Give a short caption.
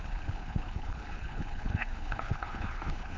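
Stream water heard underwater through a camera's waterproof housing: a steady, muffled rumble with frequent sharp clicks and knocks.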